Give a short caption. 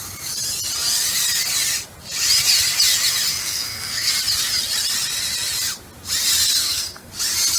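Electric drive motors and gearing of a radio-controlled skid steer whining as it drives over dirt, cutting out briefly about half a dozen times as it stops and starts.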